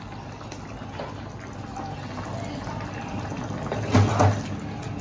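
Thick curry gravy simmering in a nonstick pan, a wet bubbling hiss that slowly grows louder. About three and a half seconds in, a spatula stirs through it with a couple of wet scraping knocks against the pan, and another lighter one near the end.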